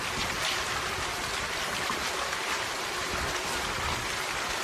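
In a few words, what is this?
noise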